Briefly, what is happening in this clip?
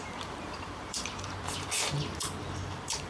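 Close-miked eating of king crab: crab meat pulled from the shell by hand and chewed, heard as sharp clicks, cracks and wet mouth smacks. They come irregularly.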